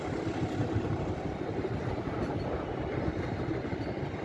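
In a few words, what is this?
train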